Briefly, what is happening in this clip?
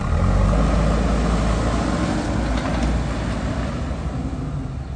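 JCB backhoe loader's diesel engine running under load as its front bucket pushes and levels gravel.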